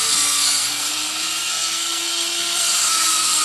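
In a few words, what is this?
power saw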